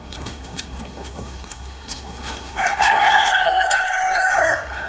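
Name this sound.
rooster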